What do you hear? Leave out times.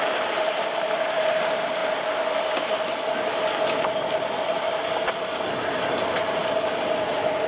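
Boat engine running steadily with a constant whine, over wind and water noise.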